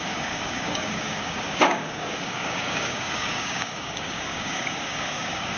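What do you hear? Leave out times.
French fries deep-frying in hot oil in a cast-iron pot, a steady bubbling sizzle, as a wire skimmer lifts the finished fries out.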